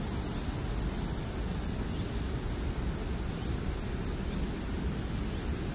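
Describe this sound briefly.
Steady rushing noise of the Stäubifall waterfall's falling water, with a constant high hiss on top.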